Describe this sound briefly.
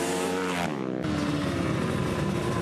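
Sport ATV engines revving hard and accelerating as quads launch down a sand drag strip, their pitch climbing. After a cut, engines hold steady high revs.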